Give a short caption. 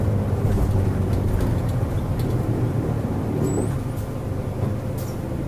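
Nissan Diesel KL-JP252NAN city bus heard from inside while under way: a steady diesel drone.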